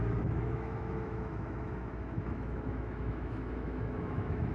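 Liebherr 936 crawler excavator's diesel engine running steadily under working load as the machine raises its boom and bucket.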